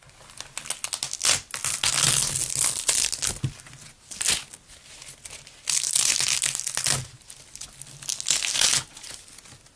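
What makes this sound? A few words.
slime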